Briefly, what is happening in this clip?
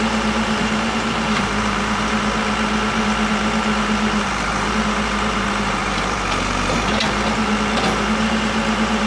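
Case 580 Super L backhoe's diesel engine running steadily while the backhoe arm digs, with a handful of short, sharp knocks as it works.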